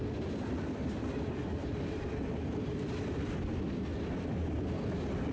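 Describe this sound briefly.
BNSF freight train passing close by.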